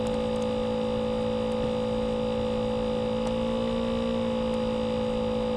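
Steady electrical hum with two constant tones, one low and one higher, and a few faint, short high ticks.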